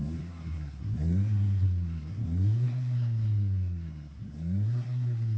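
GM C2NE 2.0 four-cylinder engine revved four times through a JK 2.5-inch sport muffler held against the exhaust pipe: a deep exhaust note that rises with each blip of the throttle, the last two held briefly, then falls back to idle.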